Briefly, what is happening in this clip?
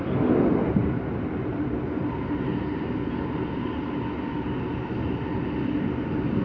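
Inside a local electric train on the San'yō Main Line: steady rumble of wheels on rail.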